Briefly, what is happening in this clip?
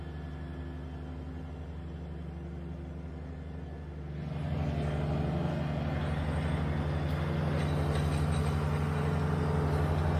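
Kubota compact diesel tractor running steadily at mowing speed with its mower deck engaged.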